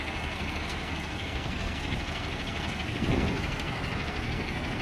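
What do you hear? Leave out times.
Pierce fire engine's diesel running steadily as it pulls out of the station bay.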